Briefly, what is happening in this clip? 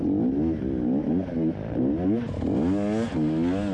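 Off-road motorcycle engine revving up and down over and over as the throttle is opened and shut, pitch rising and falling several times in quick succession.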